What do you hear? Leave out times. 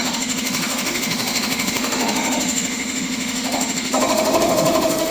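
Two-cylinder ELGi-model piston air compressor pump driven by a V-Guard electric motor, running steadily with a fast even chugging and hum.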